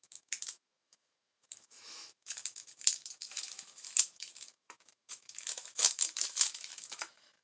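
Small product packaging being opened by hand: crackling, tearing and crinkling in several spells, with a couple of short ones at first and two longer ones in the second half.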